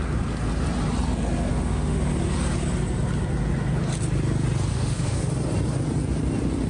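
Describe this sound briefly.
Road traffic, mostly motorbikes, running steadily past close by, with a few light clinks of utensils on top.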